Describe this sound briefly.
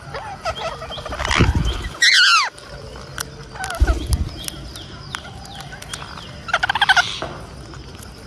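Rose-ringed parakeets feeding, with scattered clicks of beaks cracking peanut shells and a few harsh calls.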